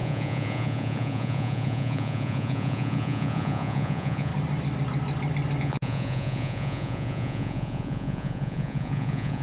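A 1967 Chevrolet Camaro's engine idling steadily and smoothly, with no shaking or rattling. The sound drops out for an instant about five and a half seconds in.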